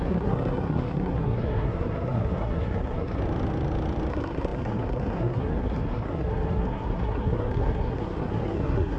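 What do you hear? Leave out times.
Go-kart engine running under throttle, its pitch rising and falling repeatedly as the kart speeds up and slows through the track's corners.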